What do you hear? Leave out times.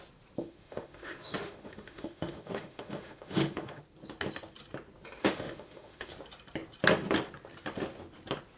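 Hard plastic toy parts of a Transformers Sky Lynx figure and Ironworks playset clicking and knocking as they are handled and fitted together: irregular light clicks and taps, with a few louder knocks.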